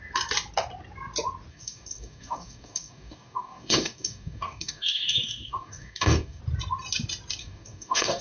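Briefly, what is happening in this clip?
Carrot being sliced on the blade of a stainless-steel box grater.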